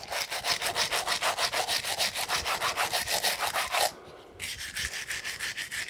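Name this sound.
wire brush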